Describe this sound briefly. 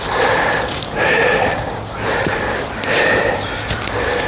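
A man breathing hard while walking up a steep hill.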